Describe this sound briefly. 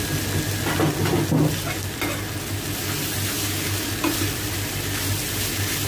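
Sliced chicken, bell peppers, onions and mushrooms sizzling in a stainless steel pan as they are stirred. A metal spatula scrapes and knocks against the pan now and then.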